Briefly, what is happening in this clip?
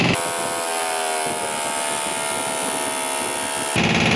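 Auto shop work noise.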